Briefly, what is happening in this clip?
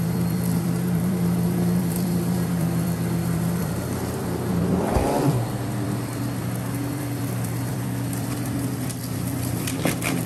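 Miele vacuum cleaner running with its powered floor brush on a shaggy rug, a steady hum.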